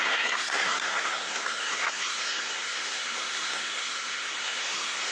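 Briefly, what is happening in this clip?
Steady rushing noise aboard a small river ferry under way on choppy water.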